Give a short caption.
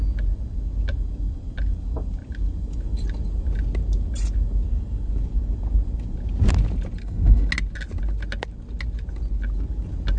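Car driving across rough desert ground, heard from inside the cabin.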